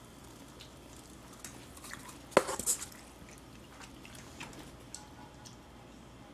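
Light clicks and knocks of chopsticks and plastic dishes at a meal table. The loudest cluster comes about two and a half seconds in, with a few fainter taps before and after.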